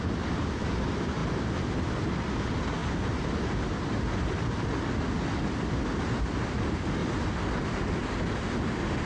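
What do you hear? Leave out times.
Steady roar of a waterfall, slowly growing louder.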